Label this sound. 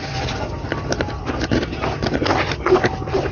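stirring batter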